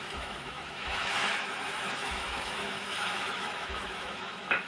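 Milk sizzling and bubbling as it hits hot ghee-roasted semolina in a metal pan, stirred with a spatula. A single sharp knock near the end.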